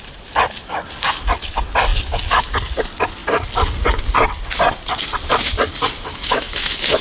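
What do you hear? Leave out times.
Pachón Navarro hunting dog panting and pushing through tall, dry, brittle weeds while it searches for a wounded quail.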